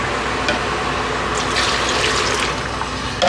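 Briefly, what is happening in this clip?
Water poured from a glass into an aluminium pressure cooker of mutton, onions and tomatoes, in several separate pours, with a few light clicks between them. This is the water added for stewing the mutton tender.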